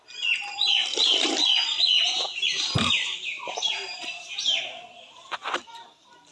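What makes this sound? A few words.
bird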